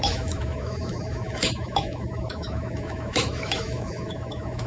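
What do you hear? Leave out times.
Carving knife cutting lines into a very hard wooden stick, each cut giving a short, sharp click.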